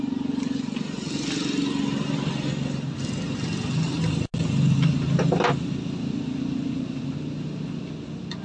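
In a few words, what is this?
rooster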